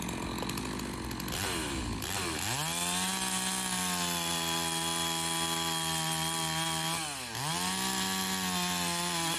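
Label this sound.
chainsaw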